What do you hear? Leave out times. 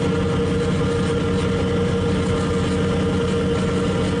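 Ferry engines running with a steady, unchanging drone, heard from the stern deck over the rush of the churning wake.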